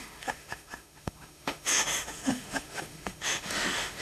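A cat purring faintly from inside a denim pant leg, heard as soft breathy stretches, with small rustles and clicks as it shifts in the fabric.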